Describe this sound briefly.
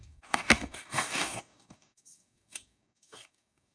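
A box of .45 Colt cartridges being handled and opened, the tray of brass cartridges taken out.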